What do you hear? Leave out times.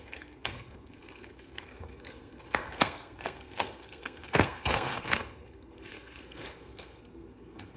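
Adhesive vinyl stencil being peeled off a painted wooden clock face and crumpled up.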